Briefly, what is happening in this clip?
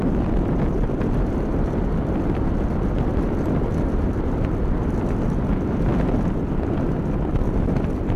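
Steady, heavy wind noise buffeting the microphone of a camera moving along a road, with vehicle and road noise underneath.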